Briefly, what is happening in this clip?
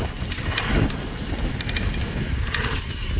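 Mountain bike descending a dry dirt trail: steady wind rush on the action-camera microphone over tyre noise on dirt, with frequent rattles and knocks from the bike over bumps.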